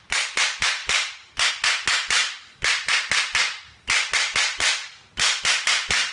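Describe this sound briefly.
Claw hammer tapping the metal Sizzix paddle punch to cut a shape through paper.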